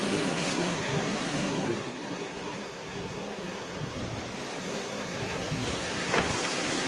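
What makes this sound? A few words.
ocean waves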